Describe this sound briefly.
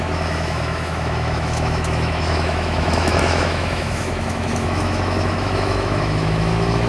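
John Deere 6230 Premium tractor with AutoPowr transmission, heard from inside the cab: the engine running as the tractor pulls away and drives along the road.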